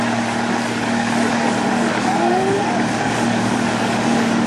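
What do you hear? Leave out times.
Small outboard motor running steadily as it tows a hydrokinetic barrel prototype, a constant low hum over a steady rushing noise.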